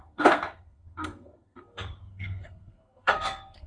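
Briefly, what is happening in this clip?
Irregular metallic clinks and rattles of hand tools and metal parts being worked at the exhaust of a small petrol generator engine.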